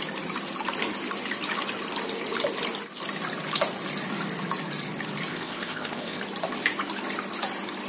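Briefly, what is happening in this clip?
Water from a small cement tabletop waterfall fountain trickling down its stepped tiers into a pebble-lined basin: a steady splashing with many small drips.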